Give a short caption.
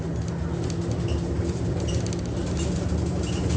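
Cabin sound of a single-decker bus in motion: the engine and road give a steady low drone with a constant tone, and body panels and fittings rattle and click throughout, louder in spells.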